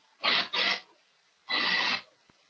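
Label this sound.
breathing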